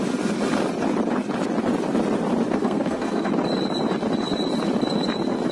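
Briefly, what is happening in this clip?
Wind buffeting the microphone over the running and tyre noise of a two-wheeler riding on wet road.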